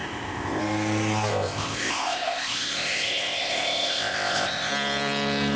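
Low-flying aircraft passing overhead, its engine drone loud throughout and shifting in pitch as it goes by.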